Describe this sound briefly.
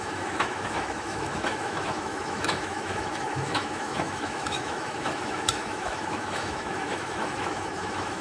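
Gorenje washing machine: a short control-panel beep.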